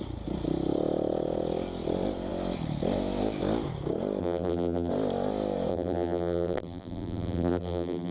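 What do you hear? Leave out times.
Yamaha YZ250FX 250 cc four-stroke single-cylinder enduro bike engine being ridden hard, revving up and dropping back over and over as the throttle is worked, with occasional knocks from the bike over rough ground.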